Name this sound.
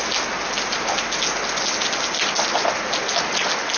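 rain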